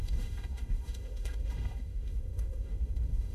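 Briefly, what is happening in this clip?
Steady low engine and road rumble heard from inside a car's cabin as it drives along a dirt road, with a faint steady hum and a couple of sharp knocks.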